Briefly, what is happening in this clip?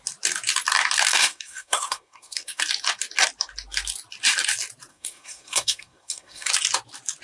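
Foam fruit-protector netting crinkling and rustling in short irregular bursts as thin wire is wound and twisted around it to bind a flower.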